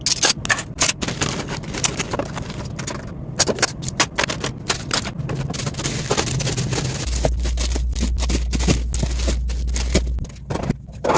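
Disposable plastic forks and spoons and clear plastic organizer bins clicking and clattering as they are handled and set in place, a quick run of sharp taps and rattles. A low hum runs for about three seconds past the middle.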